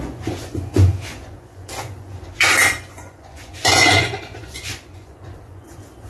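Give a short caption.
Kitchen dishes and utensils being handled on a counter.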